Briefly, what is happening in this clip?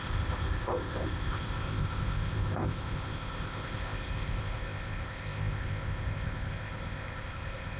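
Engines of heavy work vehicles running steadily, their low rumble rising and falling in steps.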